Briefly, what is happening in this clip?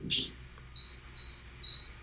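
Small songbirds calling.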